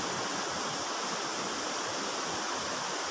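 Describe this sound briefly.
Shallow rocky stream rushing over stones in small cascades, a steady wash of water.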